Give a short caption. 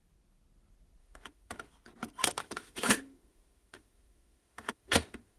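A plastic cassette is loaded into a cassette deck. A few light clicks come first.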